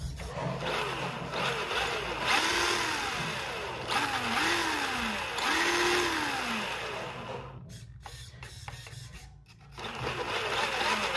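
Tamiya TA01 RC car's electric motor and gear drivetrain whining as the throttle is worked, the pitch rising and falling in repeated short bursts. It goes quiet for a moment about seven and a half seconds in, then revs again.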